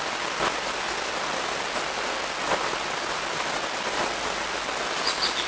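American robin nestlings begging at the nest: a brief run of thin, high peeps near the end, over a steady hiss with a couple of faint clicks.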